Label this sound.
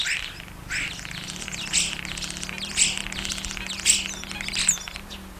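birds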